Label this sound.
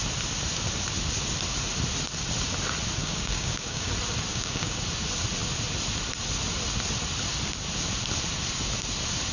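campfire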